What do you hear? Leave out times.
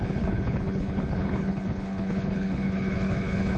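Small wooden boat's engine running steadily under way, with a rush of wind and water.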